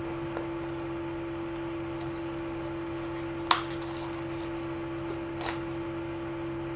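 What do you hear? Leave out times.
Hands opening and handling a CD box set, giving scattered small clicks and taps.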